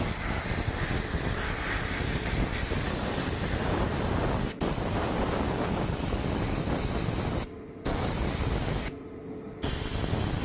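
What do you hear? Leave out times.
Compressed-air blow gun blasting air through a Yamaha FZ V3's stock pleated paper air filter to blow the dust out.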